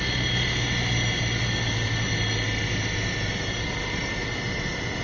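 Hard-disk spindle motor running under a self-oscillating Stingo driver circuit: a steady hum with a thin high whine over it. The low hum fades about two and a half seconds in as the drive frequency is turned down.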